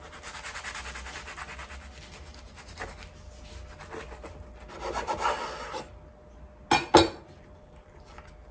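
A chef's knife sawing back and forth through a toasted sandwich, the crisp toast rasping and crunching, loudest near the end of the cut. Then two sharp knocks as the knife is set down on the bamboo cutting board.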